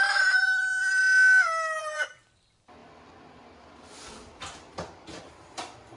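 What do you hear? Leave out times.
A rooster crowing a single cock-a-doodle-doo: a few short rising notes.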